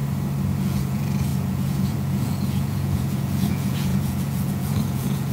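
Tortoiseshell cat purring steadily while being stroked.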